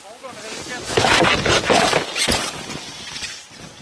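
A snowboard scraping and knocking against snow and a tree, with several sharp scrapes and knocks in the middle seconds and voices mixed in.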